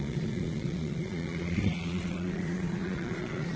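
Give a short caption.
A steady engine drone with a low rumble, and brief hissy gusts of wind on the microphone now and then.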